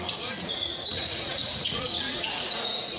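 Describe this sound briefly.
Basketball being played on a hardwood gym floor: sneakers squeaking in many short, high chirps and a ball bouncing, with voices calling out.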